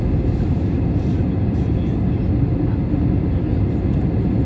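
Steady low rumble of an Airbus A321's cabin in the climb after takeoff: its CFM56 engines at climb power and the airflow over the fuselage, heard from a window seat beside the wing.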